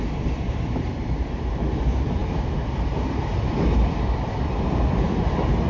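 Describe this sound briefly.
Tokyo Metro 05 series subway train with permanent-magnet synchronous motors running between stations, heard from inside the car: a steady rumble of wheels on rail.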